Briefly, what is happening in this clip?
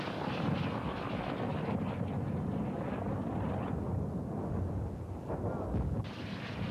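Artillery shelling heard through a camcorder microphone: a continuous heavy rumble.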